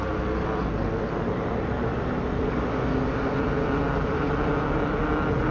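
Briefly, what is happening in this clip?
Steady rolling noise of a Surly Moonlander fat bike's wide tyres on pavement, mixed with wind on the handlebar microphone and passing car traffic.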